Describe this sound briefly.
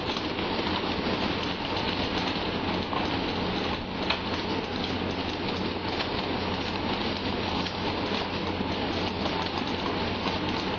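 Steady, loud hiss and splash of water spraying onto the sea alongside a pole-and-line tuna boat, like heavy rain. A steady low hum from the ship's engine runs beneath it, with scattered small knocks.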